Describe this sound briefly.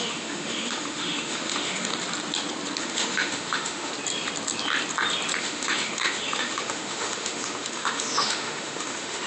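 Rat terrier eating dry kibble from a plastic bowl.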